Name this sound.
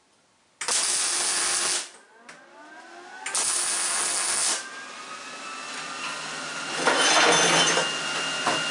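welder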